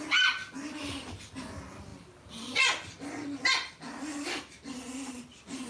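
Lhasa Apso puppies play-fighting: low, repeated growls broken by a few sharp, high-pitched yips.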